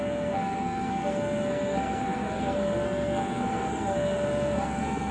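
Level-crossing warning alarm sounding a steady two-tone signal, alternating high and low about every 0.7 seconds, over the low diesel rumble of a Plasser track-maintenance machine approaching on the rails.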